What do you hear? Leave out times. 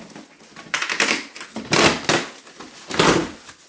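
Cardboard shipping box being opened by hand.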